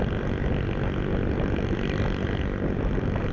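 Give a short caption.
Motorbike engine running steadily at cruising speed, heard from a moving motorbike on the road.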